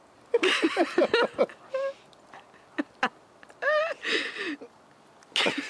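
Baby making short, wavering whimpers and breathy noises as a handful of snow is pressed to her mouth, her reaction to tasting cold snow.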